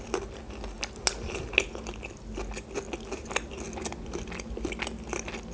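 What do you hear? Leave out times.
Close-miked chewing of a sushi roll: wet mouth sounds with a run of many small crisp clicks and crunches.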